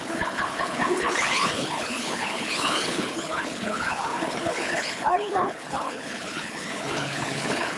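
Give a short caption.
Radio-controlled monster trucks' motors whining, repeatedly rising and falling in pitch as they rev through mud, over a steady hiss of rain.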